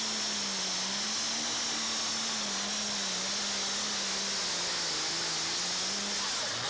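Pulling tractor's engine running flat out under load as it drags the weight sled, its pitch wavering slightly over a loud high hiss. Near the end the engine pitch drops as it comes off the throttle.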